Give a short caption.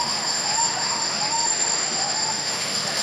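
Steady high-pitched insect chorus.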